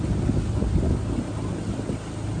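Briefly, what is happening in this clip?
Engine of a narrow wooden river boat running steadily under way, a low hum with wind buffeting the microphone.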